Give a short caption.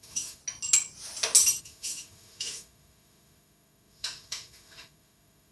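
Small metal hand tools clinking and clattering as they are picked up and handled.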